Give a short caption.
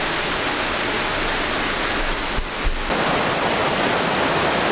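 Steady rushing of Kuang Si Falls, water pouring over its tiered cascades.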